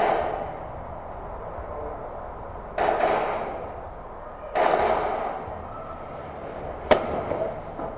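Airsoft guns firing in a bare concrete building: sudden reports at the start and about three and five seconds in, each ringing on for about a second, then one sharp crack near the end.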